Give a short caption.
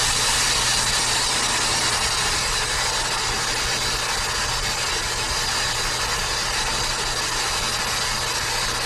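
Turbocharged Toyota Avanza driving at speed: steady engine, tyre and wind noise with a strong hiss, a low hum and a faint high whistle that drifts up and down.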